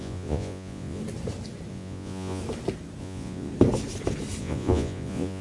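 Soft rustling and scattered light taps and knocks of guinea pigs moving about on fleece bedding close to the microphone, with a couple of sharper knocks after about four seconds.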